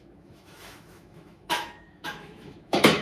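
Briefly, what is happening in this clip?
Gym equipment being handled and set down: a series of sharp knocks and clanks, a couple ringing briefly.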